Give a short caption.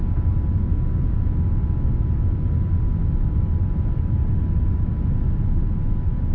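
Steady cabin noise inside a Boeing 787-9 airliner.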